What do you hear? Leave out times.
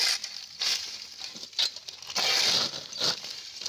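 Brittle coconut-shell charcoal clinking and crunching as it is dug out with a shovel and trodden under rubber boots.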